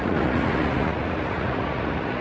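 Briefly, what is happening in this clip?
Steady rumble of airliner jet engines on the runway.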